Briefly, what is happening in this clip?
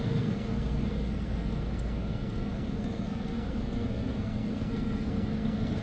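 Truck's diesel engine running steadily at cruise with road rumble, heard from inside the cab.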